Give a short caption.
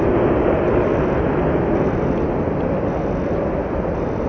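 F-15 Eagle's twin jet engines whining steadily as it rolls along the runway.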